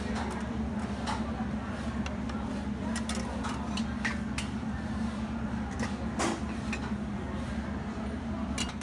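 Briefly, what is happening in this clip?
Metal serving tongs and lids clinking against stainless-steel dim sum steamer baskets and a plate, in scattered sharp clicks, over a steady low hum and background chatter.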